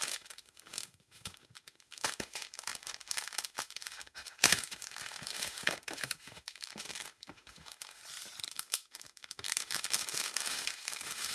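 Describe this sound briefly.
Cellophane wrapping and plastic candy packets crinkling and tearing as they are handled and opened. There are a couple of brief crinkles.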